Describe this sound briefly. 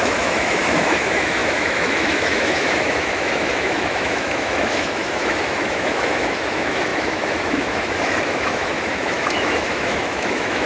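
Wide, fast-flowing river rushing and swirling past a stony bank, a steady sound of moving water.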